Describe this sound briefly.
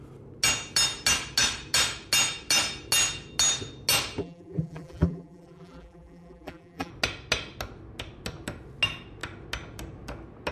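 Small hammer tapping a split pin into the steel frame of a 3-ton hydraulic floor jack.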